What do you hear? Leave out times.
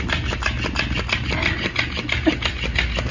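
Cats batting and biting a fabric toy fish on a hardwood floor.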